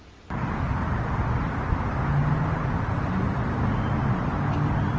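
Steady outdoor background rumble with a faint low hum, like road traffic, starting about half a second in after a moment of near silence.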